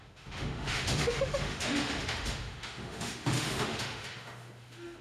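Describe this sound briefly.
A heavy door bang ringing out in a hard, echoing space.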